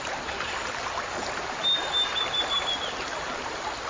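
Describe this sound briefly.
Steady running-water hiss.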